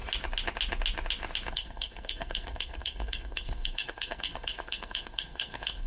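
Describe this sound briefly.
Rapid, even ticking.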